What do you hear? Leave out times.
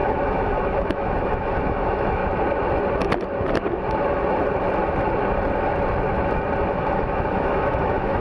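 Steady rush of wind and road noise on a bike-mounted GoPro camera in its housing as the bicycle rolls along at speed.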